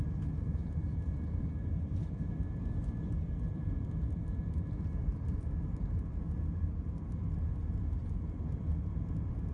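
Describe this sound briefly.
Cabin noise of an Airbus A319 taxiing: a steady low rumble of the jet engines at idle thrust and the rolling airframe, with a faint high whine above it.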